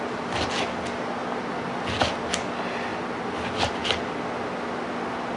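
Knife slicing through half an onion onto a wooden cutting board: a handful of faint, crisp cuts spaced irregularly, over a faint steady hum.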